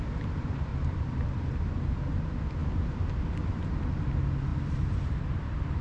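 Steady low outdoor rumble, with a few faint crunches of cats chewing dry kibble.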